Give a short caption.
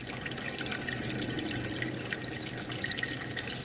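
Aquarium aeration bubbling and water trickling steadily, with many fine pops of bubbles breaking at the surface.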